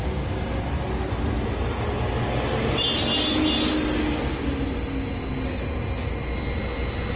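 Cabin ride noise of a Škoda 30Tr SOR trolleybus on the move: a steady low rumble of tyres on the road with the electric traction drive running. A brief high-pitched tone sounds about three seconds in.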